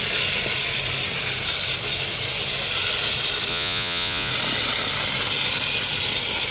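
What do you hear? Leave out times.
Small motor and plastic gears of a battery-powered pink toy train locomotive running round a plastic track: a steady whirring rattle.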